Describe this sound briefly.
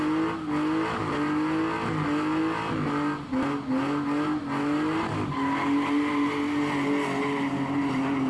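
Car doing a burnout: engine held at high revs with the rear tyres spinning and squealing. The pitch wavers up and down.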